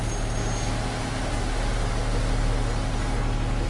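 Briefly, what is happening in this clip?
Cabin noise of a trolley-style transit bus on the move: a steady low engine drone with road noise.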